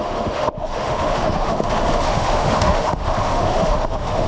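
Dense, continuous splashing from a crowd of milkfish thrashing at the surface inside a harvest net, a churning wash made of many quick small splashes.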